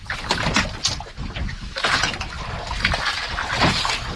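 Sea water sloshing and slapping against an outrigger boat's hull, over a low wind rumble, with a few sharp knocks in the first second or so.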